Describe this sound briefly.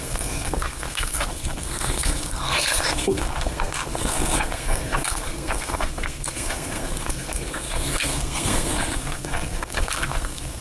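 Close-miked eating sounds: chewing handfuls of chicken biryani, with frequent wet mouth clicks and smacks.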